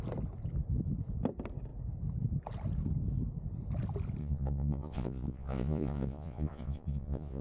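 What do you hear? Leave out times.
Wind buffeting the microphone over water slapping at a kayak, with many short splashes and knocks as a hooked fish thrashes at the surface alongside and is brought into the landing net.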